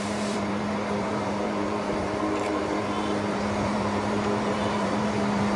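Steady machine hum: an even rushing whir with a constant low tone, like a running electric motor and fan.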